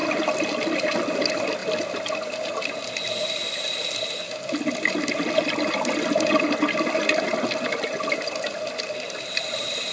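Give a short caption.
Scuba diver breathing through a regulator underwater: a short high hiss on each inhale.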